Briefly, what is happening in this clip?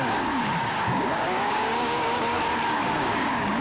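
Game-rendered Lamborghini Veneno drifting: its engine revs up and down repeatedly over a steady tyre squeal, with a rushing noise of skidding tyres.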